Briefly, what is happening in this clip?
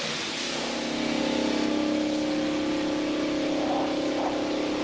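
Compressed-air paint spray gun hissing steadily as it lays a coat of paint.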